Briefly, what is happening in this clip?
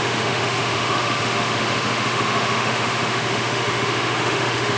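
Steady electric hum of a bathroom exhaust fan, unchanging throughout, with a thin stream of water running from the sink faucet beneath it.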